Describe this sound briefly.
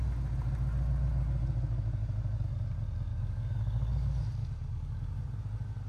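Holden LS1 5.7-litre V8 engine running.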